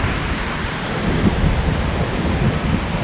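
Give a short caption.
Steady wind noise buffeting the microphone over the continuous wash of ocean surf.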